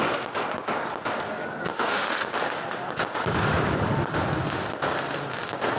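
Fireworks display: a rapid, dense string of sharp firecracker bangs and crackling, swelling into louder, deeper volleys about halfway through and again near the end.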